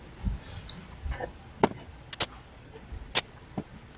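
A roll of cloth duct tape being handled as a strip is torn off: a few soft thuds, then about five short, sharp snaps over the next two seconds.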